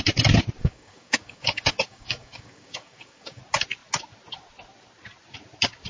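Computer keyboard typing: a quick flurry of keystrokes about half a second in, then scattered single key clicks at uneven intervals.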